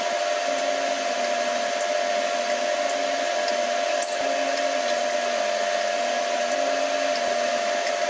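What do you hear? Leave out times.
TIG welding arc buzzing steadily while mild steel is fusion welded without filler rod.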